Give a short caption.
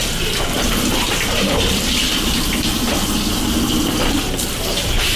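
Kitchen tap running steadily into a sink, with a few light knocks.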